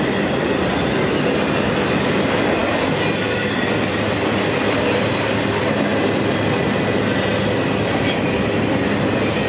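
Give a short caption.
Cars of a BNSF intermodal freight train rolling past, a loud, steady rumble of steel wheels on rail with a rhythmic clickety-clack.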